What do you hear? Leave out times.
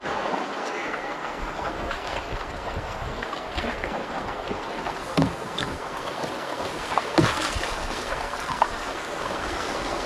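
Steady rush and splash of river water past an open canoe running a small grade one rapid, with paddle strokes in the water and a few sharp knocks.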